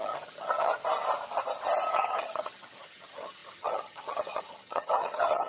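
An upturned stainless steel bowl scraping and rattling across a concrete floor as a German Shepherd puppy pushes it with its nose, in several bursts.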